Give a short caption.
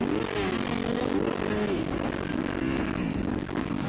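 Motocross bike engine revving hard and easing off again and again, its pitch rising and falling as the rider works the throttle and shifts through turns and over jumps.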